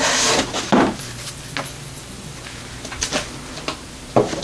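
Paper and cardboard being handled as an instruction manual is lifted out of a foam-lined cardboard box: a short rustle, a sharp tap just under a second in, then a few faint taps and clicks.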